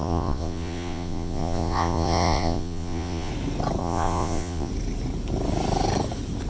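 Domestic cat purring steadily, a low rumble that swells and eases with each breath about every two seconds.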